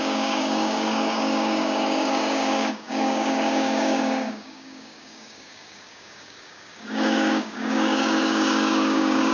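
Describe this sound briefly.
Steam whistle of Shay geared steam locomotives sounding two long, steady chime blasts, each with a brief break in it. After the whistle stops, a steady hiss of escaping steam as the locomotives work.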